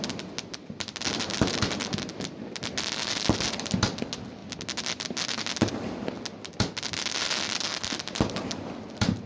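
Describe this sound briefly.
Aerial fireworks going off.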